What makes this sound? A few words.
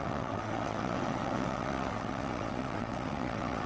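diesel locomotive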